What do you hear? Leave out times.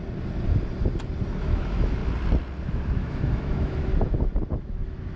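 Diesel engines of a dump truck and a LeeBoy 8515B asphalt paver running steadily as the truck tips asphalt into the paver's hopper, with occasional knocks and wind buffeting the microphone.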